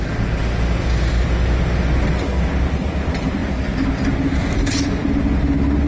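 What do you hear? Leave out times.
Street traffic at an intersection.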